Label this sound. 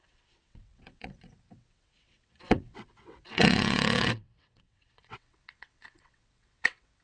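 cordless drill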